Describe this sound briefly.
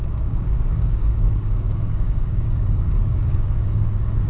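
Chevy S10 Blazer's 4.3 L V6 engine and road noise heard from inside the cabin while driving.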